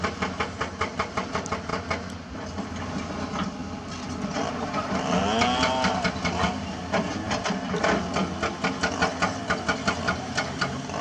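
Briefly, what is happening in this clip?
Caterpillar hydraulic excavators working limestone.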